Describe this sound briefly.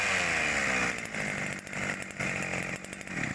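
Small two-stroke brush cutter engines.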